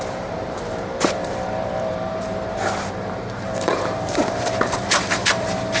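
Tennis ball hit with rackets in a doubles point: a couple of light ball bounces, then a hard serve strike about three and a half seconds in, followed by several quicker hits of the return and volleys near the end.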